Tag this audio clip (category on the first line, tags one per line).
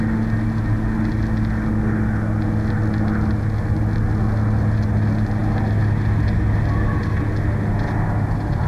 Soundscapes > Nature
Dendrophone
soundscape
alice-holt-forest
weather-data
phenological-recording
artistic-intervention
sound-installation
data-to-sound
natural-soundscape
modified-soundscape
field-recording
nature
raspberry-pi